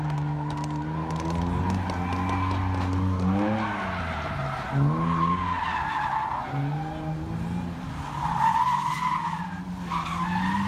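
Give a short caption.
Drift cars sliding, engines revving up and down again and again as the throttle is worked, over steady tyre screech.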